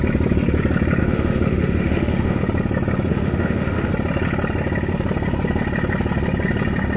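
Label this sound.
diesel locomotive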